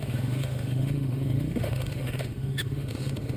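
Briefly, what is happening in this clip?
Dirt bike engine idling steadily, with a fast, even low pulse.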